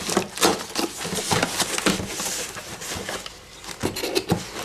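Cardboard parcel being handled while its duct tape is picked at and slit with a small pocket knife: a quick run of scratches, taps and rustles of cardboard and tape, with a short hiss about halfway through.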